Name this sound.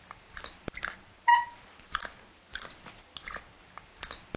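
animal chirps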